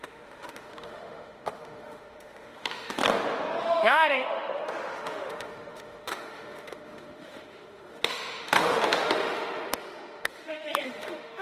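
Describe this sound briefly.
Skateboards knocking and clattering on a concrete floor, with sharp pops and landings scattered through, between bursts of voices.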